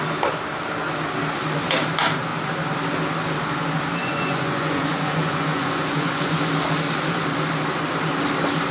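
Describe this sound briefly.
Steady machine hum of a restaurant kitchen's ventilation.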